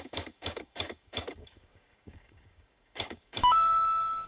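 Airsoft replica firing a quick string of single shots, about four to five a second, then two more shots a little later. Near the end comes a loud steady tone lasting under a second, louder than the shots.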